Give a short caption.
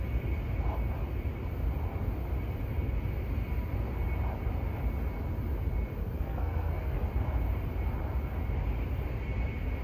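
Cabin noise of a W7 series shinkansen in motion: a steady low rumble with a faint, steady high-pitched tone above it.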